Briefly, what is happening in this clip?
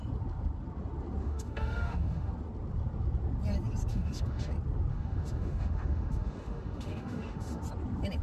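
Steady low road and engine rumble of a moving car, heard from inside the cabin, with short voice-like sounds over it now and then.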